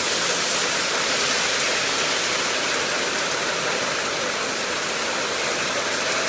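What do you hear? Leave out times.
Heavy rain falling steadily, with runoff pouring off the edge of an awning.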